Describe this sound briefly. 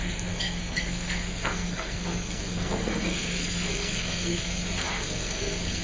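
Anglerfish and vegetables sizzling in a frying pan, with occasional clinks of a spoon against the pan and serving bowls, over a steady low hum.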